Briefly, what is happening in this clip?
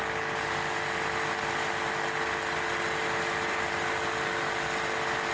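A small motor running with a steady hum and hiss.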